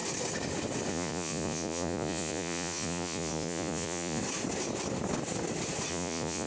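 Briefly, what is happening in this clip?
Indian Railways WAP4E electric locomotive horn.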